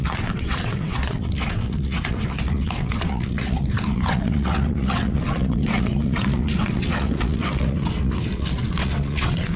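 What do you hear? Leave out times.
Golden retriever puppy chewing, an irregular run of small crunching clicks.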